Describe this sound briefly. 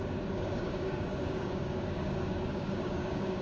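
Steady hum and whirr of a standing electric passenger train's onboard equipment, heard from inside the train.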